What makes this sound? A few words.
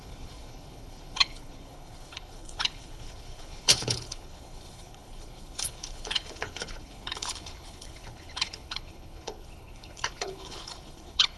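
parakeet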